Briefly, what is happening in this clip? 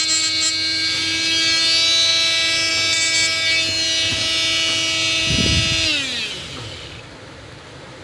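Handheld mini electric rotary tool with a burr bit running at a steady high whine while grinding down a glued eMMC chip on a circuit board, with scratchy grinding noise coming and going as the burr touches the chip.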